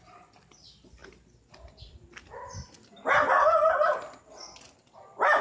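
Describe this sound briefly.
A dog barking over and over in short barks.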